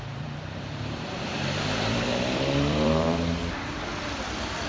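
Street traffic: a motor vehicle accelerating past close by, its engine note rising to its loudest about three seconds in, then falling away, over a steady background of traffic.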